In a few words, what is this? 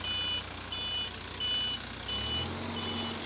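reversing alarm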